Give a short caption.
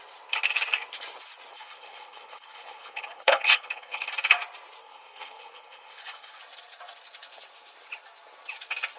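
Paint roller on a long pole rolling and rubbing over a rough concrete wall in intermittent strokes.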